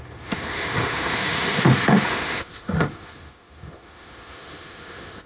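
Fiberglass canoe being pushed off through shallow water and wet leaves: a scraping, sliding hiss, with two sharp knocks close together about one and a half seconds in and another about a second later.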